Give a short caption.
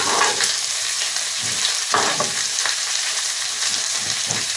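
Smoked haddock fillet frying in olive oil with garlic and chilli in a pan on a gas hob: a steady sizzling hiss.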